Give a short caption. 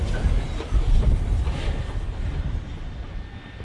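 Queensland Railways C17 class 4-8-0 steam locomotive 971 running with its train: a low rumble with a few sharp knocks.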